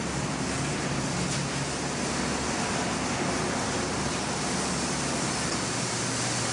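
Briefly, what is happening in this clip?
Steady, loud rushing noise of underground machinery and moving air, with a low hum underneath.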